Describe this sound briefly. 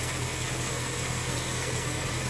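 A 2018 Ford Mustang GT's 5.0-litre Gen 3 Coyote V8 idling steadily, heard from beneath the car near the plastic oil pan and bell housing. This is where the intermittent 'typewriter' or 'barbecue' tick comes from, which a former Ford technician says is harmless.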